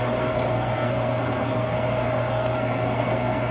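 Pot of chicken broth boiling under a steady hum, with a single sharp clink about a third of half a second in.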